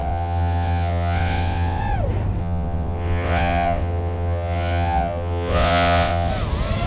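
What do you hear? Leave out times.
Motors and propellers of a Cicada 180 4-inch racing quadcopter in flight, a whine whose pitch rises and falls smoothly as the throttle changes, with several close tones from the separate motors. A steady low rumble runs underneath.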